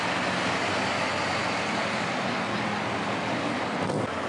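A lifted diesel dually pickup running steadily as it drives away down a street, with a low engine drone over the noise of passing traffic. A brief thump comes about four seconds in.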